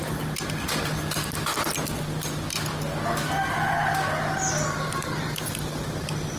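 Small sharp clicks and scrapes over the first few seconds as the case back of a used Japanese wristwatch is tried for opening and proves stiff. A rooster crows once from about three to five seconds in, over a steady low hum.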